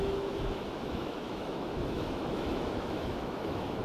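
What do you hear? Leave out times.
Ocean surf breaking and washing over the jetty's boulders, a steady rushing, with wind buffeting the microphone.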